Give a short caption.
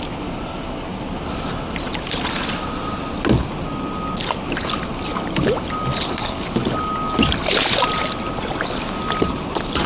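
A hooked bass splashing and thrashing at the surface beside a kayak as it is reeled in.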